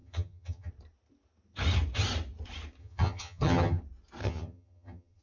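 A series of metal clunks and scrapes as the long metal back support bracket is worked loose and lifted off a network switch module's sheet-metal chassis. The loudest clunk comes about three and a half seconds in.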